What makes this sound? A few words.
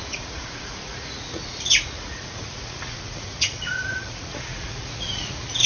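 animal calls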